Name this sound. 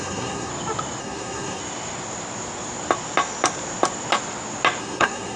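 trowel handle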